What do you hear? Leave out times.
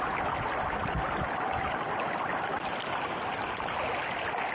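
Shallow mountain creek running steadily over a gravel and pebble bed.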